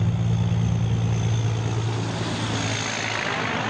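Diesel engine of an American-style long-nose semi truck running steadily as it drives up, with a faint high whine over it. About three seconds in, a swell of tyre and air noise comes as the truck passes close, and then the engine drone drops away.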